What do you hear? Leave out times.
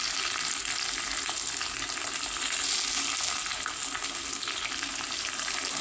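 Onions, garlic paste and coriander stems sizzling in hot oil in a metal pot, with a wooden spoon stirring and scraping against the pot.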